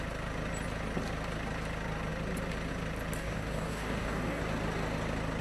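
Steady low engine hum, like a large vehicle idling, coming in suddenly at the start.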